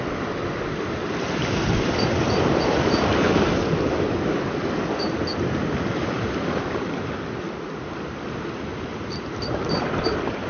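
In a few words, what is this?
waves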